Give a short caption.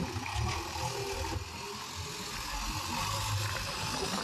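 Diesel engines of a JCB 3DX backhoe loader and a Mahindra Arjun 555 tractor running low and steady.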